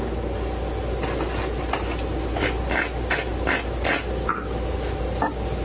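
Wooden chopsticks clicking and scraping against a ceramic plate and crisp fried dough sticks as they are laid out: a quick run of light clicks in the middle, about three a second, over a steady low hum.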